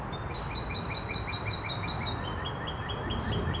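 A songbird singing a fast series of repeated chirps, about six a second, which shifts to a slightly lower note about halfway through, over a steady background hiss. Soft hissing squirts from a trigger spray bottle come now and then.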